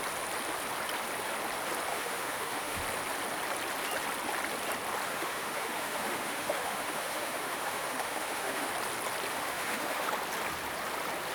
Brook, In the river, stream, traffic sound, birds
Zoom H2n MS+XY